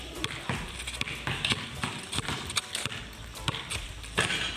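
Basketball dribbled on concrete, bouncing about twice a second.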